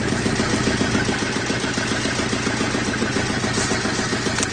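A fishing boat's engine running steadily with a rapid, even pulse, during net hauling, with a single sharp click near the end.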